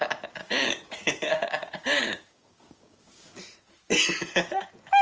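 A man and a woman laughing hard in choppy, cough-like bursts, breaking off for a second or so midway before laughing again.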